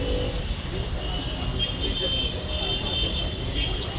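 Steady low rumble of background road traffic, with distant voices.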